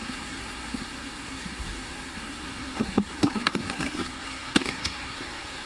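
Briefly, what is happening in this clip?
Long metal ladle stirring and scraping in a large aluminium stockpot of frying aromatics and oxtail, with frequent knocks against the pot over a sizzle.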